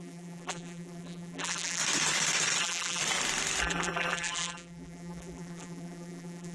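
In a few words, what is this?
impact driver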